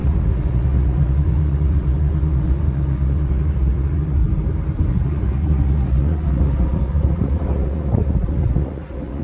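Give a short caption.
Car engine drone and road noise inside the cabin at steady freeway cruising speed.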